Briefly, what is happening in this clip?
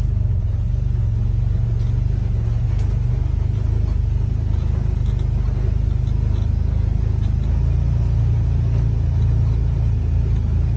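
Side-by-side utility vehicle driving along a dirt trail, heard from inside the cab: its engine and drivetrain make a loud, steady low rumble.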